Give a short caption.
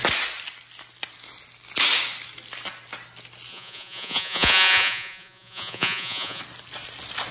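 A few scattered sharp knocks and rustling noises, over a faint steady low hum.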